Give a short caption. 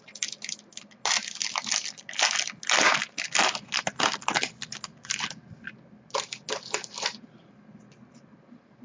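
Foil wrapper of a 2011 Bowman Platinum card pack crinkling and tearing as it is ripped open by hand.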